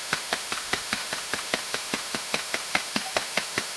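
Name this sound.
gold pan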